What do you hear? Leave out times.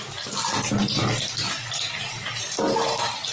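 Metal ladle scraping and tapping in a kadhai as fried jackfruit pieces are lifted out of hot oil, over a light hiss of the oil.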